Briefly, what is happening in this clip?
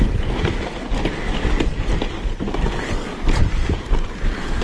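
Mountain bike riding on a steep, rough trail, heard through a GoPro action camera: the tyres and bike rattle over the ground with scattered sharp clicks and knocks. Low rumbles of wind and jolts hit the microphone.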